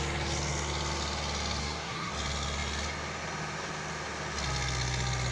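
Powertrac Euro 60 tractor's diesel engine running steadily. Its level dips slightly about one and a half seconds in and picks up again near the end, with a stronger low hum.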